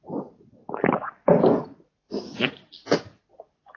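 A man drinking water from a mug: a handful of short gulps and swallows with breathy sounds between them, one of them sharper, about one and a half seconds in.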